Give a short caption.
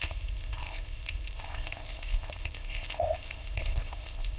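Underwater sound: gurgling, bubbling water in a few bursts, with scattered sharp clicks throughout.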